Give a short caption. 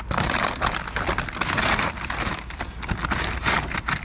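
Irregular rustling and crinkling from hands working close to the microphone, handling the tarp door and its fastening, in uneven surges with no steady tone.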